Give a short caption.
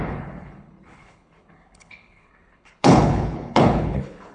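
A hammer strikes the cracked concrete edge of a stair beam, chipping off plaster and concrete to expose the reinforcing steel. There are four sharp blows in two pairs.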